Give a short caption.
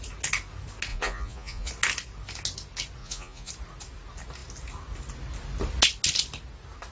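Pomeranian gnawing a duck cartilage chew treat held in its paws: many irregular sharp crunches and clicks of teeth on the hard treat, picked up close by an earphone microphone.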